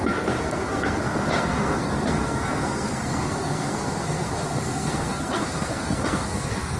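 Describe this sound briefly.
Passenger coaches of a heritage train rolling past at low speed, close by: a steady rumble of steel wheels on rail with irregular sharp clicks as the wheels cross the rail joints.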